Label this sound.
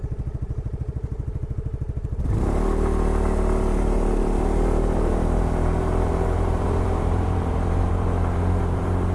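scooter engine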